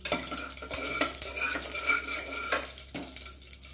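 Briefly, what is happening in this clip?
Whole spices dropped into hot oil in an aluminium pressure cooker give scattered clicks, spoon taps and a light sizzle.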